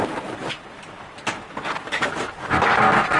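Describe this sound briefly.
Black flexible plastic conduit being pulled through the openings in metal drywall studs: irregular scraping and rattling strokes.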